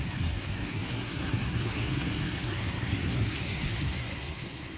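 Wind buffeting the microphone: an uneven, gusty rumble with a steady hiss over it, easing off slightly near the end.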